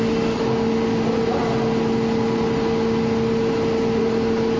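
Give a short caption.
Steady hum of machinery and ventilation in a robotic car-body paint shop, with two constant low tones over a rushing noise.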